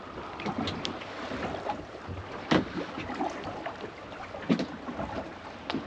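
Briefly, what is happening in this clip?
Wind and water noise around a small boat at sea, with wind buffeting the microphone, broken by irregular knocks and clicks as a small dogfish is unhooked with pliers on deck.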